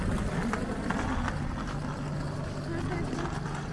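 Low steady electric hum from a PKP Intercity ED160 electric multiple unit standing at the platform, with a couple of level low tones.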